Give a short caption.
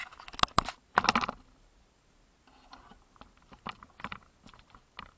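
Footsteps crunching on dry, gritty ground, in two louder spells with scattered lighter crunches and clicks between them.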